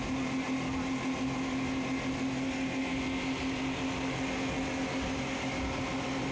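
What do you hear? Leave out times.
Speed boat engines running at a steady cruising speed, one unchanging drone over a constant rush of wind and water.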